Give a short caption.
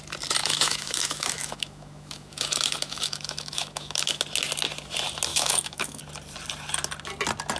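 Small clear plastic packaging bags being crinkled and opened by hand.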